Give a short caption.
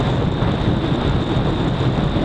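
Steady rush of wind on the camera microphone at highway speed, over the Honda CBR250R's single-cylinder engine running at a constant pace. A steady high-pitched whine sits above it.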